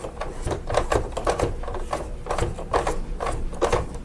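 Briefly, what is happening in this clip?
Wet wipe rubbed briskly over the rubber roller and shaft of a Silhouette Cameo 4 cutting machine, giving rapid, irregular clicking and scraping.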